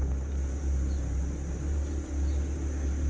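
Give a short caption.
Steady low rumble with a constant high-pitched hiss over it, with no distinct events.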